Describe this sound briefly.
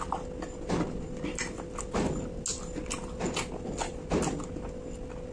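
Close-miked eating with the hands: fingers squishing and mixing rice and chana masala on a steel plate, with chewing and lip smacks. The sound is made of many sharp clicks.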